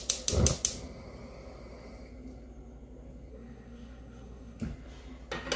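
Gas stove burner's spark igniter clicking rapidly, about six clicks a second, then the burner lighting with a soft low thump about half a second in. A couple of light knocks near the end.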